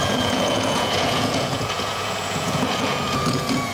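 Electric hand mixer running at low speed, its beaters creaming cubed butter and sugar in a glass bowl: a steady motor whine with scattered clicks.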